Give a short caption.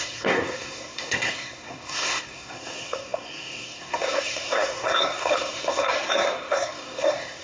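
Steel oxygen cylinder clanking and knocking against the steel frame of a gas welding cart as it is set in place, a run of irregular metallic knocks, some ringing briefly.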